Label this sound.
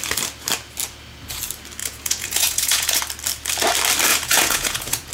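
card pack wrapper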